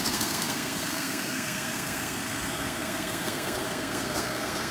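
A steady mechanical hum with one constant whine held throughout.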